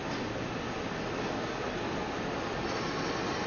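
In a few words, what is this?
lathe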